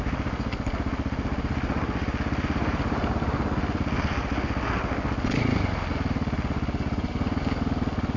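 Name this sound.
motorcycle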